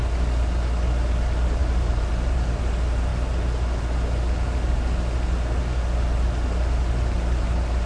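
Steady low hum with an even hiss over it, unchanging: background noise picked up by a webcam microphone.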